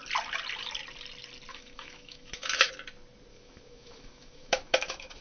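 Shaken cocktail poured from a metal shaker tin through a fine-mesh strainer into a coupe glass: a thin stream of liquid that tapers off over about three seconds. A few light metal clicks come from the tin and strainer.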